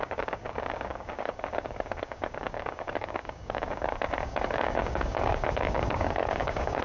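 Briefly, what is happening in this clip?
Aerial fireworks.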